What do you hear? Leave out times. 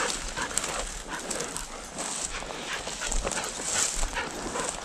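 A hunting dog whining and yipping in short repeated cries, with dry brush rustling as someone pushes through tall weeds.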